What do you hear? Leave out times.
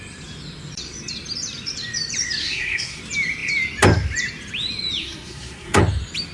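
Birds chirping, with about a dozen sharp wooden knocks, several in quick pairs, as small craft-stick parts of a model house are set in place.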